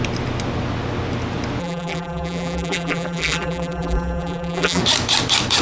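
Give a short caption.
Small metal clicks and clinks of bolts and a T-handle driver as two short bolts are started and turned into the top cover on a RedMax backpack blower's two-stroke engine. There are scattered single clicks.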